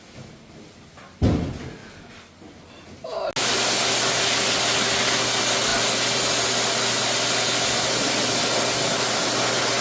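A thump about a second in, then a high-velocity pet dryer starts up about three seconds in and runs loud and steady, a strong rush of air over a low motor hum, as it blows on a wet dog.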